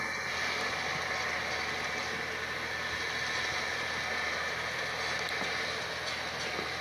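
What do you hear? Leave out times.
Landini farm tractor running steadily under load as it pulls a disc harrow through ploughed soil.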